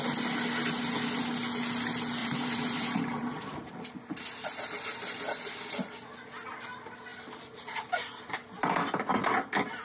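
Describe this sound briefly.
Bathroom counter and sink being wiped and scrubbed by hand over a steady low hum.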